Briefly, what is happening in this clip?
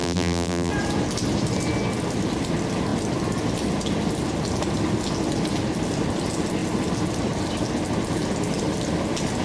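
Steady rain falling: an even hiss with scattered small ticks of drops.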